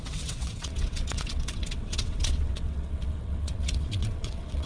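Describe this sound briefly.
Low, steady rumble of a car interior, with a paper food wrapper and paper bag crinkling in short, sharp rustles.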